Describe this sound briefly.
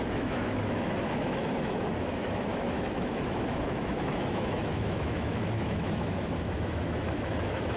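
Freight train's cars rolling past on a curve: a steady, loud rumble of steel wheels on rail with clickety-clack from the rail joints.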